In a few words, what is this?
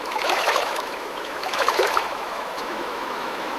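wading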